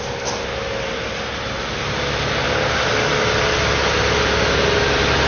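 A motor engine droning steadily and growing louder over several seconds, with its pitch sinking slightly. A few short sharp clicks come near the start and again near the end.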